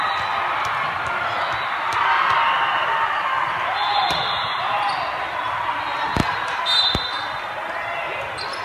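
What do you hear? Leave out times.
Volleyball tournament din in a large hall: many overlapping voices of players and spectators, with the sharp slaps of volleyballs being hit and bouncing on the court floors.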